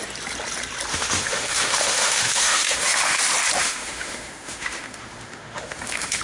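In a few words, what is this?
water splashing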